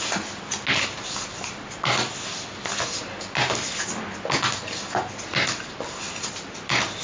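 Tarot cards being dealt one at a time onto a table, each landing with a short, sharp slap, about seven in all, roughly a second apart.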